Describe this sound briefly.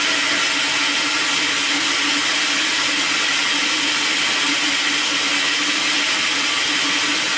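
Sawmill saw cutting acacia wood, a loud steady mechanical noise.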